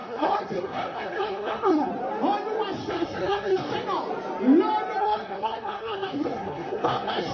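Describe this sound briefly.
Many voices praying aloud at once, overlapping into a continuous chatter that echoes in a large hall: a congregation praying in pairs.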